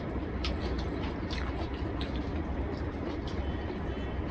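Small-fish curry being tipped from a small ceramic plate onto a dinner plate of rice: a few faint, light ceramic taps and the soft slop of the wet food, over a steady low hum.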